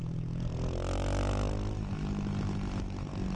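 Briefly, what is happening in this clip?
Husqvarna Vitpilen 701's single-cylinder engine through a Shark SRC 4 slip-on exhaust while riding.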